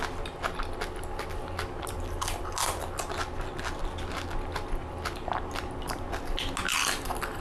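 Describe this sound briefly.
Crisp fried panipuri (golgappa) shells, filled with spicy water, being bitten and chewed.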